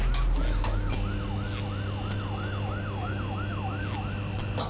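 A siren yelping in quick rising-and-falling sweeps, about three a second, over a steady low hum, cutting off sharply near the end.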